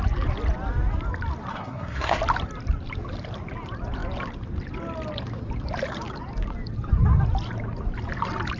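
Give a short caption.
Shallow sea water sloshing and lapping close to the microphone, with low rumbling surges a few times, and faint chatter of people in the distance.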